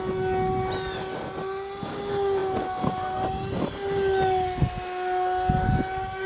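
Small RC foam plank plane's motor and propeller flying overhead: a steady hum that drifts slightly up and down in pitch, with several short thumps along the way.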